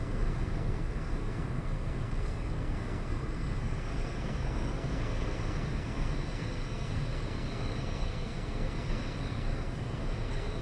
Mitte, Berlin, Germany - schienenschleiffahrzeug
ein schienenschleiffahrzeug der berliner verkehrsgesellschaft faehrt vorbei.
a rails grinding vehicle of the berlin public transport company passing by.
automezzo del trasporto pubblico berlinese che trascina binari del tram.